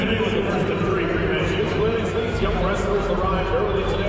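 Indistinct voices talking, no words clearly made out.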